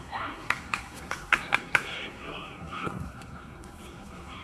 koeln, frisbee match
i did not know that there is such a thing as a frisbee match (like a soccer match).
recorded june 20th, 2008.
project: "hasenbrot - a private sound diary"
Cologne, Germany